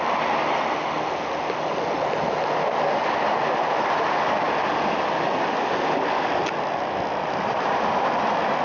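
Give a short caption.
Ocean surf washing onto a sandy beach: a steady rushing wash that swells and eases slowly, with two faint ticks.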